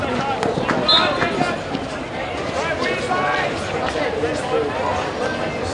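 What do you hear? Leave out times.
Players shouting and calling to each other across a field hockey pitch.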